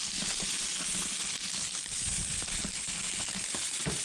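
Rainbow trout fillets frying in a pan on a camp stove: a steady sizzle with scattered crackles and pops, and one sharper crack near the end.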